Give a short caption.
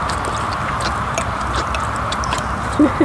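Arabian horse drinking from a plastic cup held to its lips, with small wet slurps and clicks of lips and cup.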